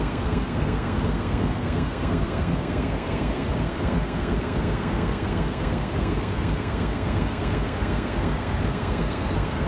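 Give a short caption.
Bobst DRO 1628 NT corrugated-board converting line running at production speed: a loud, steady mechanical din of the machine feeding and processing board sheets.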